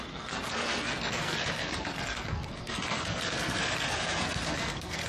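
Water heating in a wok over a gas burner: a steady hiss with many small crackles and ticks as bubbles start to form.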